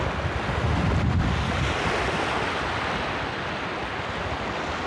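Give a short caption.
Small surf breaking and foaming up a sandy shore, with wind buffeting the microphone.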